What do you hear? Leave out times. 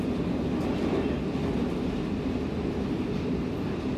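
Interior of an Oka 81-760/761 metro train pulling away and gathering speed.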